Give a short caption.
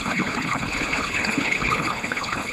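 Scuba regulator breathing underwater.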